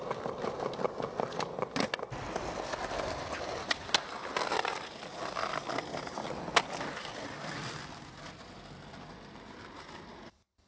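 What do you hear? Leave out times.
Skateboard wheels rolling over pavement, with several sharp clacks of the board hitting the ground and ledge as tricks are popped and landed.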